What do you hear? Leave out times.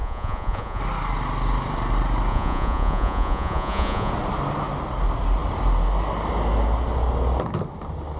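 Busy city street traffic: cars, a box truck and a city bus running and passing, with a steady low engine rumble.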